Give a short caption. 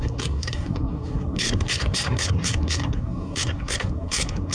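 Ratcheting wrench clicking in quick runs of strokes with pauses between, as self-tapping bolts are driven through the retaining ring onto a car blower motor.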